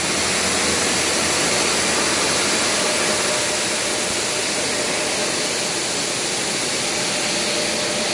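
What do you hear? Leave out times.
Large diamond saw blade of a WANLONG QSQ-2200/2500 stone block cutting machine running through a stone block under water spray.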